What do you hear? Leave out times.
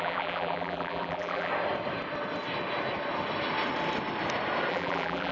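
Boeing 747-400 freighter's four jet engines on final approach at low power, a steady jet rumble with a whine.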